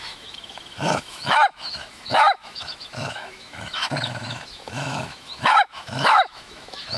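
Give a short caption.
Cavalier King Charles Spaniel barking in play at a ball held out in front of it.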